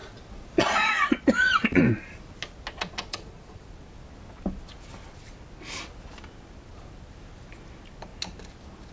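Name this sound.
cough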